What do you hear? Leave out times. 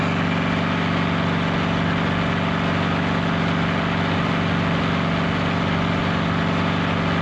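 Kubota engine of a DIY DC generator running steadily under load, driving its alternator to charge batteries at about 70 amps, with the radiator cooling fan running continuously.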